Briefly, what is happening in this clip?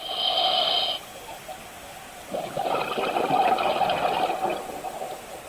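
Scuba diver breathing through a regulator underwater.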